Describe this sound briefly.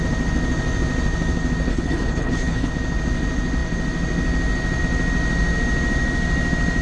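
Helicopter in flight: steady engine and rotor noise, a dense low rumble with a steady high whine over it.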